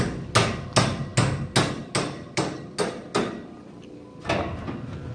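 Hammer blows: about nine sharp strikes at a steady pace of roughly two and a half a second, with a lighter tap just before, then a pause and one more strike about a second later.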